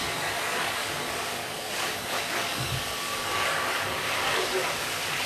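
Steady hiss, with faint rustling as a cotton pad is rubbed inside a dog's ear.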